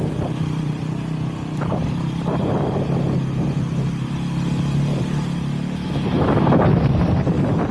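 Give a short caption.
Honda CRF-X dirt bike's single-cylinder four-stroke engine running at steady, moderate revs, with wind noise on the microphone.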